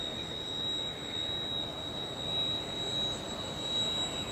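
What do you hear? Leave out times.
Beriev Be-200's two Progress D-436TP turbofan engines at take-off power as it lifts off and climbs toward and past: a steady high whine over a rushing noise.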